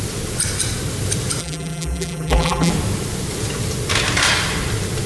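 Library room ambience: a steady low hum, with a few light clicks about half a second in, a dull thump about halfway through, and a short rustle shortly before the end.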